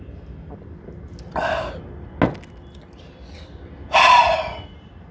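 A man exhales hard twice, harshly, after a drink of whisky with soda: once about one and a half seconds in and again, longer and louder, about four seconds in. Between the two a glass knocks sharply once as it is set down on the table.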